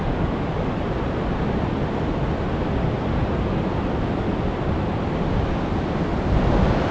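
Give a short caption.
Steady rushing roar of whitewater pouring over the rock ledges of a Class III/IV rapid, changing character abruptly several times.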